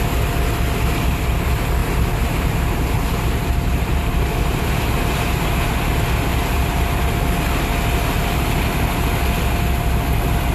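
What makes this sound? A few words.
boat engine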